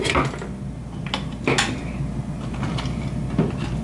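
A few clicks and knocks as an Apple II Plus keyboard is handled and turned over, the loudest about one and a half seconds in, over a low steady hum.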